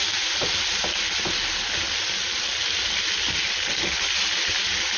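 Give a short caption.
Prawns frying in hot oil in a pan: a steady sizzle with small pops and spits, and now and then the scrape of a wooden spatula stirring them.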